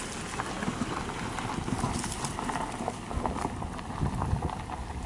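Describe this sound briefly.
Jeep Wrangler passing on a dirt track.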